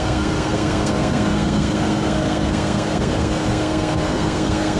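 Steady cockpit noise of an Airbus A330 MRTT tanker aircraft: an even rushing hum with a few faint steady tones.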